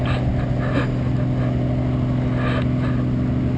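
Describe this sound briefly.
A steady low mechanical hum at a constant pitch.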